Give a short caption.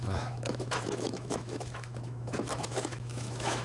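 Cardboard boxes and packaging being handled while unpacking: an irregular run of sharp knocks, taps and scrapes of cardboard as the boxes are shifted and items lifted out, over a steady low hum.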